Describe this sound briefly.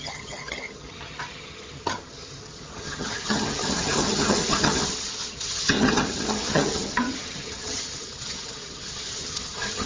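Chopped onion, carrot and garlic sizzling in a skillet, stirred and scraped with a wooden spoon as they begin to brown.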